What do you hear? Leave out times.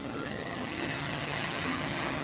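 A vehicle passing close by on the street.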